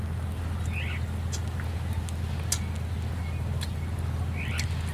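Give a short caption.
Small wood fire crackling under a stone slab, with scattered sharp pops, over a steady low hum.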